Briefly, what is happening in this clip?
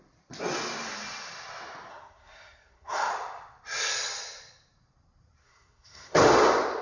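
A weightlifter breathing hard between jerks.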